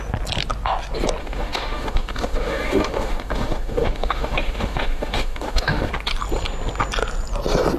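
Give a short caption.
Close-miked eating: steady chewing and biting of noodles and enoki mushrooms, full of short wet mouth smacks and clicks.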